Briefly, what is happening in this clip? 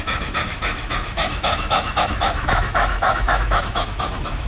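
An orange tabby cat panting open-mouthed.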